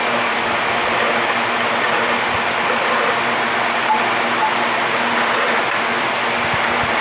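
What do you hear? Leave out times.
Steady mechanical hum, with a few faint taps and soft scrapes from a tool drawn through wet acrylic paint on a canvas.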